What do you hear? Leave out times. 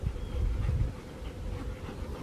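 A dog panting quickly, the breaths growing louder as it comes up close. A few low thumps come before the panting.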